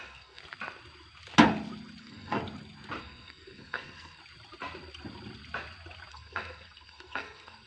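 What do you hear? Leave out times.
Water trickling in a small irrigation ditch.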